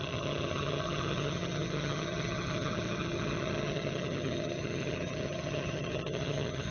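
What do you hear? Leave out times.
Schlüter Profi Trac 3500 TVL tractor's turbocharged, intercooled 320 hp MAN diesel engine running steadily under load while pulling a disc harrow through the soil.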